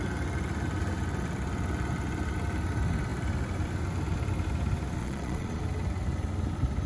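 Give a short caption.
Chevrolet S10's 2.2-litre four-cylinder engine idling steadily with the hood open, a low, even hum.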